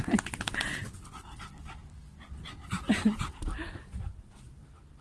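A small dog panting quickly, loudest in the first second and then fainter.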